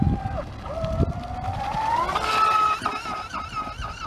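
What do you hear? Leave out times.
Electric motor of a 24-inch RC unlimited hydroplane boat whining under throttle.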